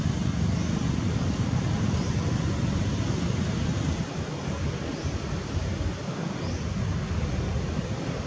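Steady rushing outdoor noise, with a low rumble that rises and falls and a few faint short high chirps.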